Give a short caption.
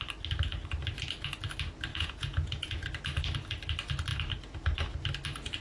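Continuous fast typing on a Voice65 gasket-mount mechanical keyboard with lubed NovelKey x Kailh Cream switches, a polycarbonate plate and TKC Katakana keycaps: a dense, unbroken stream of key clacks.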